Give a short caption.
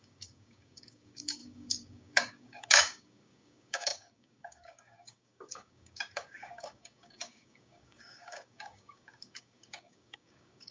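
Small clicks and ticks of a screwdriver working a screw in a toy train engine's plastic chassis and of the plastic parts being handled.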